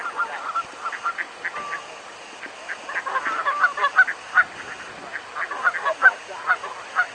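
A flock of mallard ducks calling over one another: many short quacks in a dense chatter, growing busier about two and a half seconds in.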